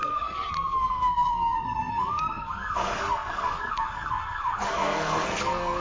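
A siren sounding a slow wail that falls in pitch, then switching about two and a half seconds in to a fast yelp of about four rises a second.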